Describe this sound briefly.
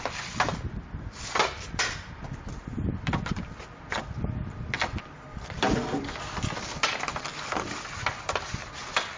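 Hockey stick blade and puck clacking on a shooting pad as pucks are stickhandled and shot.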